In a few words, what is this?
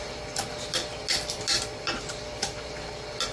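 kitchen tongs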